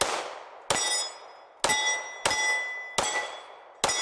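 Glock 21 Gen 4 .45 ACP pistol firing six shots at a slow, steady pace, a little under a second apart. Each shot is followed by the ringing of a steel plate target being hit.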